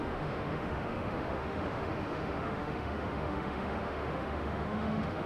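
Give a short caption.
Steady wind rumbling on the microphone over open outdoor ambience, with no clear events.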